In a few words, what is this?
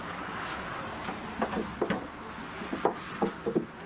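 dog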